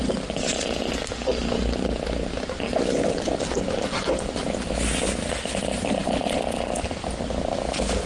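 British Shorthair cat purring steadily, with a few faint clicks over it.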